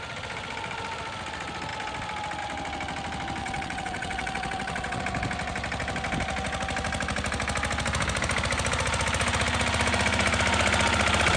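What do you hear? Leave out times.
Mahindra Yuvraj 215 mini tractor's single-cylinder diesel engine running under load as it pulls its cage wheels through flooded paddy mud while puddling.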